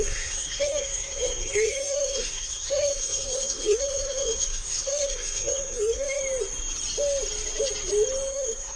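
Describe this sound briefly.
A dove cooing: a low, repeated two-part coo, about seven phrases.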